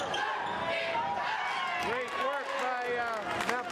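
Basketball shoes squeaking on a hardwood gym floor, many short squeaks, thickest in the second half, with a ball being dribbled.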